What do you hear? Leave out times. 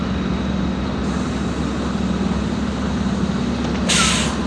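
LiAZ 5292.67 city bus idling at a stop.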